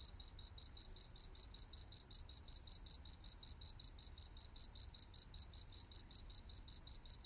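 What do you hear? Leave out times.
Cricket chirping steadily.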